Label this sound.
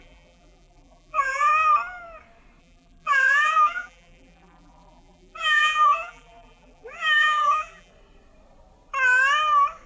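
cat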